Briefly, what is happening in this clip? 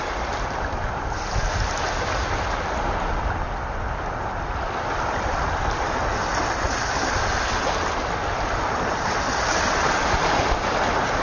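Ocean surf.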